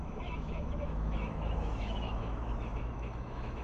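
Road traffic on a street going past, a steady low rumble with a low engine hum running under it.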